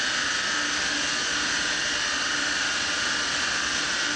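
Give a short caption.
Steady whirring rush of a dynamometer's large electric cooling fan running together with the car on the rollers, holding one even pitch with a constant hum and no revving.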